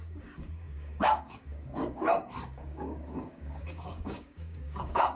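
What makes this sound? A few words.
dog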